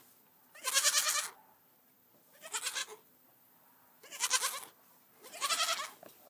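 Goat kids bleating: five short, wavering bleats about a second and a half apart, then the sound cuts off suddenly near the end.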